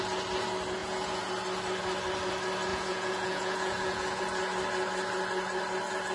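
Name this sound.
pellet mill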